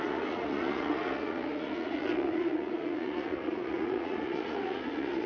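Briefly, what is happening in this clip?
Several non-wing micro sprint cars racing, their motorcycle engines at high revs. The overlapping engine notes rise and fall continuously.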